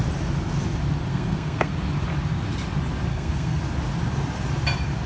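Steady road traffic rumble, low and continuous, with a couple of light clicks about two and five seconds in.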